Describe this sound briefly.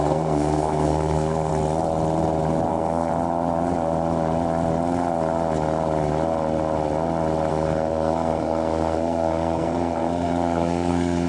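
An old soft-top Jeep's engine running steadily under load as it wades through shallow lagoon water.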